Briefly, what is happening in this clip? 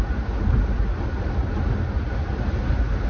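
Steady low rumble of road and engine noise heard from inside the cabin of a moving vehicle.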